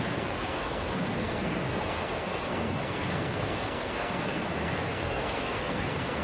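Freight train of autorack cars rolling past at close range: a loud, steady rumble of steel wheels running on the rails.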